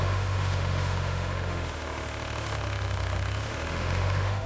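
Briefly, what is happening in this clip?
Sonalika 42 DI tractor's diesel engine pulling a fully loaded sugarcane trolley.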